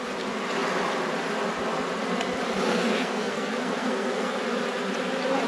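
A colony of honeybees buzzing from an opened hive, a steady hum with no breaks.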